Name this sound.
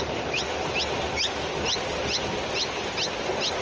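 bird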